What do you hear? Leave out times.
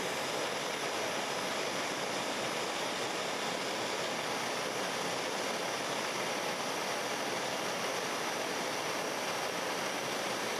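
Handheld gas torch burning with a steady hiss as its flame plays on a nut and threaded shaft, burning off fabric and debris wrapped around the threads.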